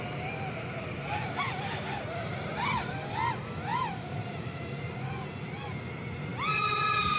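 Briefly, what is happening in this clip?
A 3-inch FPV micro racer quadcopter's motors and propellers whining, the pitch rising and falling in short sweeps as the throttle is worked.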